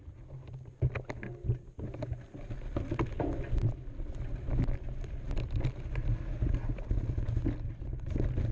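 Mountain bike riding down a rocky dirt singletrack: the tyres roll over dirt and rocks, and the bike knocks and rattles over the bumps. Under it runs a steady low rumble of wind on the microphone.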